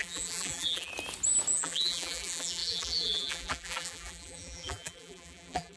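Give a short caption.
Small birds chirping in short, high calls, with sharp, irregular knocks of a hatchet striking a thin dead branch as it is trimmed.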